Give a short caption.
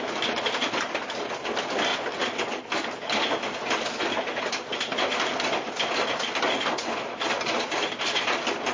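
Wood screws being backed out of a metal lathe faceplate with a hand screwdriver: a run of small creaks and clicks over a steady rushing noise.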